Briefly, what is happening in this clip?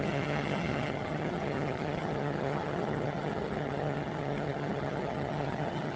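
Steady low rumble of marine diesel engines from a harbour tug and a large container ship moving on the river.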